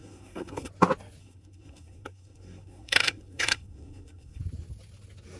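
Makeup brushes sweeping over the skin of the face: a few short, scratchy brush strokes, the two sharpest a little after two and a half seconds in, with small handling knocks between them.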